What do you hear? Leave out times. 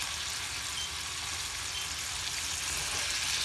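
Skin-on chicken pieces sizzling in oil in a stainless steel frying pan. Wooden chopsticks turn them.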